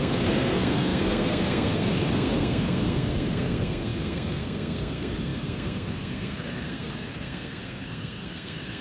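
Compressed air hissing out of the opened brass ball valve on a Dynatec air compressor's tank manifold, as a steady, loud rush that slowly weakens as tank pressure falls. The tank is being emptied so that the compressor will run again to build back up to 8 bar.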